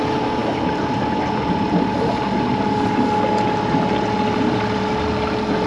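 Fishing boat under way on outboard power, the motor running at a steady pitch with a constant whine over the noise of the hull and water.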